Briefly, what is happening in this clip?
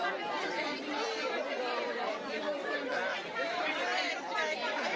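Many people talking at once, a steady babble of overlapping voices with no single speaker standing out.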